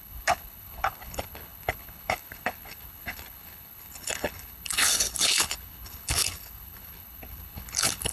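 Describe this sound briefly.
Green tape being peeled and ripped off a stack of plastic card toploaders in several short tearing pulls, with faint clicks between them.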